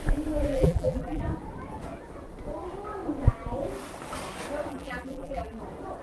Mutianyu, Great Wall, China
walking, great wall of China, people